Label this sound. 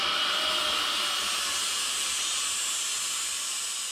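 angle grinder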